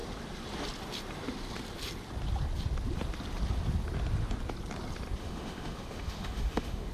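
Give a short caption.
Wind buffeting an action camera's microphone at the sea, with waves washing against the breakwater's concrete tetrapods.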